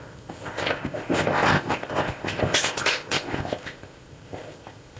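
Scissors cutting and scraping through the packing tape on a cardboard shipping box: a run of irregular snips, crackles and scrapes that dies down about four seconds in.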